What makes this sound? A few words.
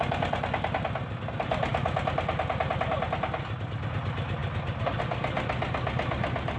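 diesel engine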